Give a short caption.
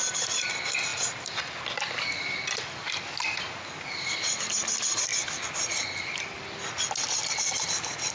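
A large knife blade scraping along the skin of a big redfish on a wooden cutting board, in repeated rasping strokes with small clicks.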